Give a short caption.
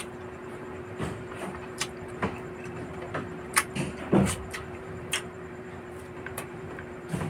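A person chewing barbecued meat and rice eaten by hand.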